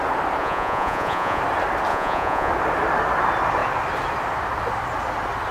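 Steady outdoor background rush with a few faint, short bird chirps.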